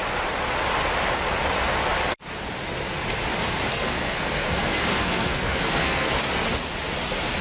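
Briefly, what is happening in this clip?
Rain falling steadily, an even hiss of many drops hitting a surface.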